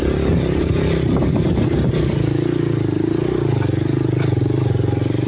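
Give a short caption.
Small motorcycle engine running steadily under load on a narrow dirt track, heard from on the bike, with its pitch shifting as the throttle changes.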